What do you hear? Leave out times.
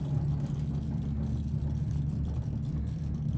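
Steady low hum and rumble inside a gondola cabin travelling along its cable.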